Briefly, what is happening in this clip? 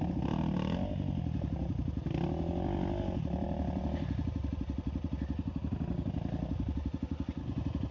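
Honda CRF250F trail bike's single-cylinder four-stroke engine revving up and down, pitch rising and falling as the throttle is worked over rocky ground, with knocks and clatter from the bike going over stones.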